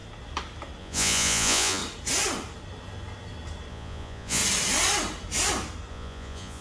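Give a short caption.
Compressed-air blow gun fired in six short hissing bursts, in three pairs, over a steady low hum.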